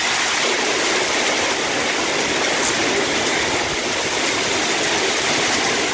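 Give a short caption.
Heavy tropical downpour driven by strong wind.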